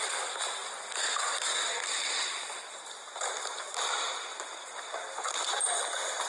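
Basketball sneakers squeaking and scuffing on a hardwood gym floor, mixed with short sharp knocks of play, with two high squeaks near the end.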